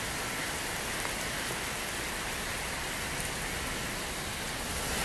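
Steady rain falling on pavement and parked cars, an even hiss with a low rumble underneath.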